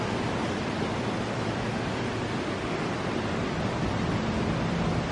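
Steady, even rushing of water, cutting in suddenly.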